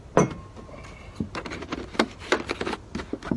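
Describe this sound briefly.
Light knocks and clinks of a glass measuring jug and a plastic milk bottle being handled and set down on a wooden table.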